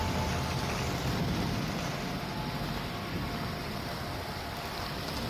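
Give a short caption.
Steady rush of wind-like noise with a deep rumble underneath: a sound-design dust-storm effect.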